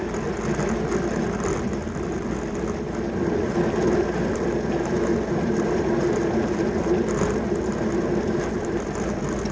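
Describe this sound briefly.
Track bicycle ridden at race speed around a velodrome, a steady whir and rush of tyres and drivetrain with a few faint clicks.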